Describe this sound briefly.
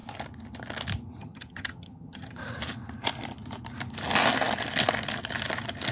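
Plastic candy-packet wrappers crinkling and tearing as small snack packets are handled and ripped open, in an irregular run of crackles.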